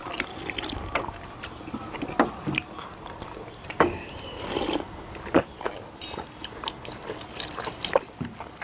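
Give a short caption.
Mukbang eating sounds: chewing rice cakes and sipping sujeonggwa punch from glass bowls, with many sharp smacks and clicks.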